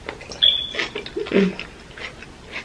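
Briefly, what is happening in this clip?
Close-up crunching and wet chewing as a raw red pepper coated in sauce is bitten into and chewed.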